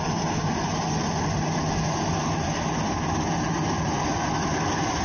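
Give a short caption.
Kubota DC-93 combine harvester running steadily while harvesting rice, its diesel engine humming under the constant din of the cutting and threshing machinery.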